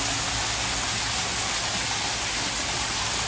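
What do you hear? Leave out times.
Small artificial waterfalls splashing into an indoor koi pond: a steady rushing, splashing noise over a low hum.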